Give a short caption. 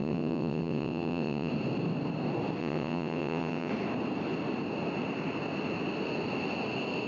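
Dassault Mirage 2000's single SNECMA M53 turbofan. First it runs with a steady high whine over a rumble as the jet taxis.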